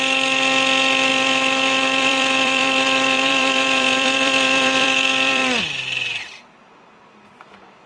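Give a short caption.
Antweight combat robot's 3D-printed drum weapon spun by its electric motor in a test run.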